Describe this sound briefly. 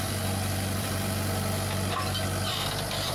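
Komatsu PC75 mini excavator's diesel engine running steadily as the machine pushes and lifts soil, with scattered sharp knocks and clanks from the working machine.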